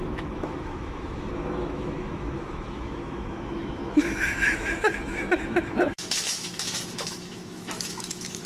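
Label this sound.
dog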